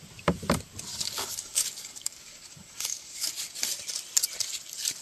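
Leaves and twigs rustling and crackling as a hand handles a fruiting branch, with two louder knocks about half a second in.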